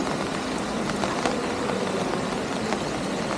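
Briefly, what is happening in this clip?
Outdoor city street ambience: a steady wash of noise with faint distant voices and three short sharp clicks spread through it.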